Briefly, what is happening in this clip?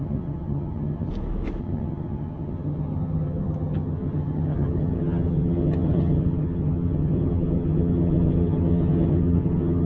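Steady low rumble of tyre, road and drivetrain noise from a Hyundai Kona Hybrid driving through city streets, heard inside the cabin.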